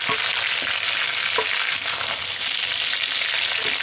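Prawns frying in hot oil in a kadai, a steady sizzle, with a few light scrapes of a metal spatula against the pan as the fried prawns are lifted out.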